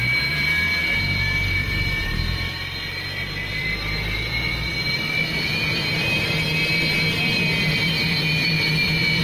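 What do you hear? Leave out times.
Su-30MKM's twin AL-31FP turbofan engines running on the ground, a steady high turbine whine over a low hum.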